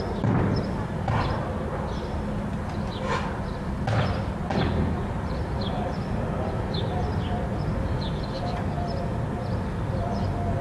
Strada Gorăslău, Sibiu, Romania - Spring cleaning
In the courtyard outside the buildings, a man is beating the dust out of a rug.